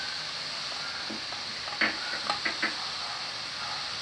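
Diced vegetables sizzling in a little oil in a metal pot while a metal spoon stirs them. The spoon scrapes and knocks against the pot a few times around the middle.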